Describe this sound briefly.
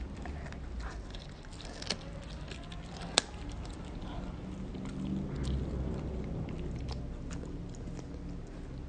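Mixed-breed dog chewing and gnawing a frozen raw turkey steak: irregular wet crunching with a few sharp cracks as its teeth bite into the frozen meat.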